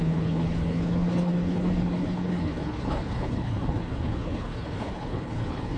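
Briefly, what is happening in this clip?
Engine and road noise heard inside a moving car.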